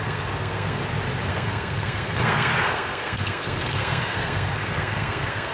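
Steady outdoor background rumble, with one short, loud rush of noise lasting about half a second, two seconds in, then a few faint clicks.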